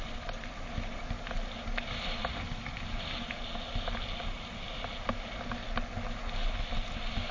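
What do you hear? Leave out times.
Steady running noise of a vehicle or boat under way: a low rumble with a constant drone and scattered faint clicks.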